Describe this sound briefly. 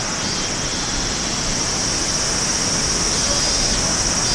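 Summer insect chorus.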